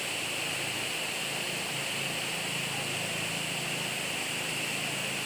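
Steady outdoor background hiss with no distinct events, over a faint low hum.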